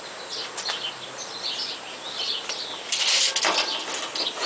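Small birds chirping over and over. About three seconds in there is a short scraping rattle as a tape measure is worked along the aluminum sheet.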